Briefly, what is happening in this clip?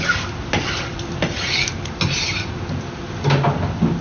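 Knife and sea bream head being worked on a plastic cutting board.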